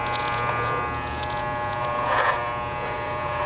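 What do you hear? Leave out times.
Electric hair clippers buzzing steadily as they cut a mannequin head's hair.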